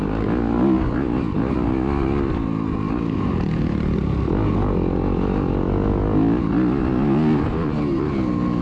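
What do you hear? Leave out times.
Dirt bike engine racing through the woods, its pitch rising and falling over and over as the rider works the throttle and shifts. It is heard up close from an onboard camera.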